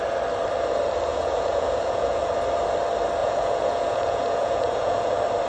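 Small cooling fan of a hobby balance charger running steadily under charge, a constant whir with a steady mid-pitched whine.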